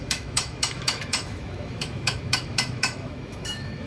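Sharp metallic clicks, about four a second with a short pause in the middle, as the gears on a Bajaj Pulsar gearbox shaft are turned and slid by hand, ending in a brief rattle. A low steady rumble runs underneath.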